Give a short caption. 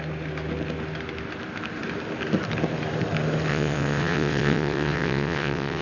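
Model railway train running past on its track.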